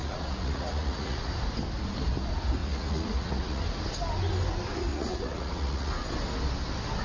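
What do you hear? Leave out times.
Outdoor park ambience: indistinct voices of passers-by over a steady low rumble.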